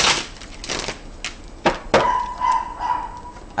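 Tarot cards being shuffled: a brief papery rush, then a few sharp card slaps or taps. A steady high tone runs through the second half, and a word of speech comes at the very end.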